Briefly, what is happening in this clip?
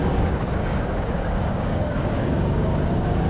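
Go-kart running at speed through a lap.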